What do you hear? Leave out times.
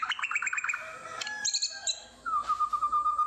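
White-rumped shama (murai batu) singing continuously: a varied run of loud whistled phrases, rapid trills and sharp chips, with hardly a pause.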